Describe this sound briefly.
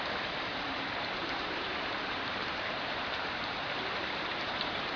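Steady rain falling on the surface of a pond, an even hiss of countless drops that never lets up.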